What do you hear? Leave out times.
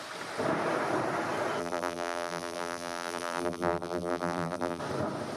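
Heavy rain falling in a steady hiss.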